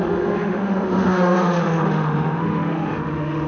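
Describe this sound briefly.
Oval-track race car engines running at speed.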